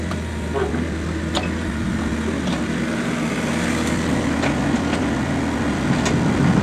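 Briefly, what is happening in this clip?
Excavator's diesel engine running and working its hydraulics, the engine note shifting as it takes load. Scattered sharp knocks and clanks come as the bucket swings over and dumps manure and straw into the tipper lorry's steel body.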